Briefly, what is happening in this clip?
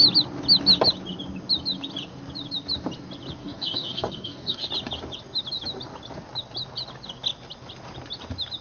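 A box of week-to-ten-day-old chicks (Barred Rocks, Silver Laced Wyandottes, Blue Copper Marans and ISA Browns) peeping constantly, many short high chirps overlapping. A few dull knocks close by.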